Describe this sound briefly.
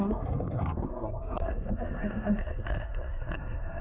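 Water heard through a camera microphone held underwater: muffled gurgling and rumble with many small clicks and crackles.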